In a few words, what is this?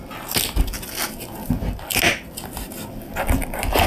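hatch cover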